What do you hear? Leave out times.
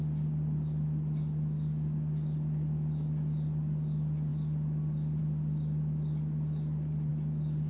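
A steady low hum.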